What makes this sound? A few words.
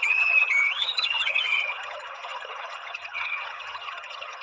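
orange-headed thrush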